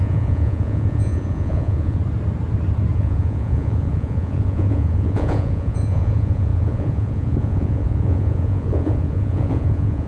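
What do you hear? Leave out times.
Meitetsu Tokoname Line electric local train running, heard from inside the carriage: a steady low rumble with a hum that holds through much of the run, and now and then a sharp click.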